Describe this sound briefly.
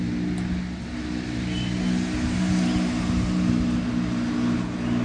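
A motor engine running with a steady low hum.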